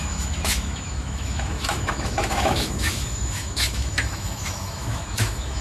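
Scattered light clicks and knocks, roughly one every half second to second, from handling a lighter and the gas valve at a brick-built gas burner before lighting it. A faint steady high-pitched tone runs underneath.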